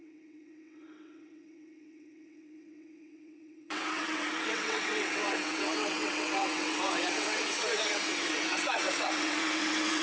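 A vacuum sucking up honeybees, running with a steady hum. It is faint at first and gets abruptly much louder about three and a half seconds in.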